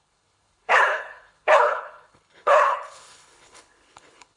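Small shaggy white dog barking three times, about a second apart, followed by a few faint clicks.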